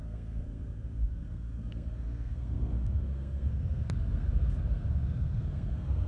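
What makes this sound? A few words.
aerosled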